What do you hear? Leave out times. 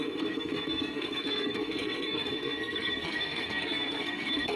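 A power press running an automatic one-stroke punch-and-hole washer die, stamping washers from steel strip in a fast, continuous metallic clatter. A steady high whine runs alongside the clatter and drops out briefly a few times.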